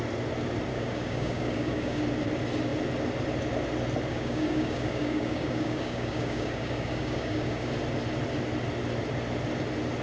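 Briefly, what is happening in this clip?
Metal lathe running steadily, turning and cutting a Delrin bushing: an even motor-and-drive hum with cutting noise.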